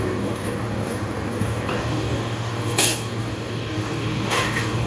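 Metal kitchen utensils and cookware clinking over a steady low hum, with scattered light clicks and one sharp metallic clink about three seconds in.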